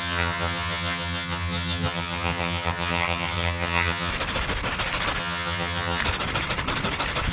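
Mountain bike rolling downhill on a loose gravel fire road: tyres crunching over gravel and the bike rattling with many small clicks, over a steady low wind rumble on the mic. A heavier thud comes about one and a half seconds in.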